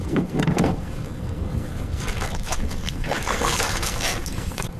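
Water sloshing and splashing around a kayak with scattered knocks and clicks, as a hooked spotted bay bass is brought up to the surface beside it.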